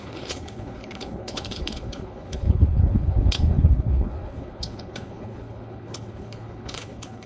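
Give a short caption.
Samsung AR09FSFKBWT wall-mounted air-conditioner indoor unit running its fan at blower speed 2, a steady low hum and air noise, with its fan motor bearings freshly replaced and the unit fully cleaned.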